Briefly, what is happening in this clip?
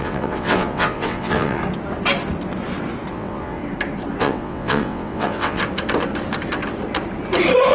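Magnetic hand screwdriver driving the power supply's mounting screws into a steel PC case: scattered small metal clicks and scrapes of the bit and screws.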